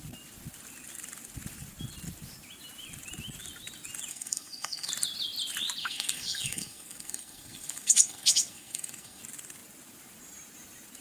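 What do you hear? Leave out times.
Great tits bathing in a shallow pond, splashing and fluttering their wings in short bursts.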